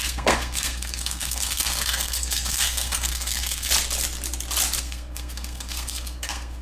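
Thin clear plastic crinkling as trading cards are pulled from their wrapping and handled. It comes as a run of short crackles that thin out over the last couple of seconds.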